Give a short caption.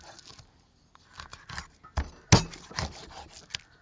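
A large knife chopping a whole fish into thick steaks on a wooden chopping block.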